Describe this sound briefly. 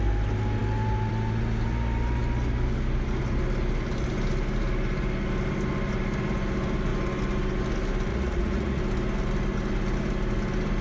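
Fiat 80-90 DT tractor's four-cylinder diesel engine running steadily on the road, heard from inside the cab.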